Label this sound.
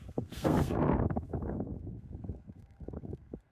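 plastic bag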